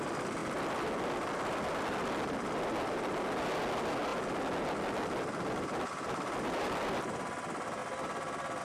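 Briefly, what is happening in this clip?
Engines running on an aircraft flight line.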